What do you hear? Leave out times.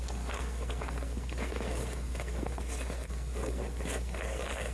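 Close-miked chewing of soft, chewy pão de queijo cheese bread: irregular wet mouth clicks and smacks, over a steady low hum.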